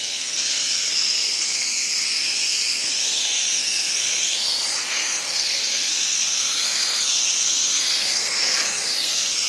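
Pressure washer's high-pressure water jet blasting concrete: a loud, steady hiss whose tone swings up and down every second or so as the nozzle is swept back and forth across the slab.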